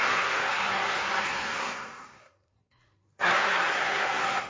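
Hand blender running in two bursts, about two seconds and then just over a second, with a short pause between, blending boiled whole masoor lentils and a banana into a paste.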